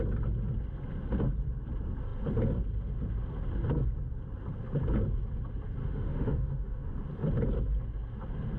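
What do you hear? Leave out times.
Rowing shell under way, stroke after stroke.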